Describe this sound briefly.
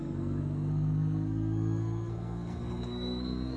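Alexander Dennis Enviro200 single-deck bus's diesel engine accelerating through its gears, its turbocharger screaming: a high whine rises steeply with each pull and drops sharply when the power comes off, several times over.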